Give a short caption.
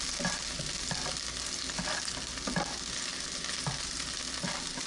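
Food sizzling steadily in hot oil in a pan, with a utensil clicking and scraping against the pan now and then.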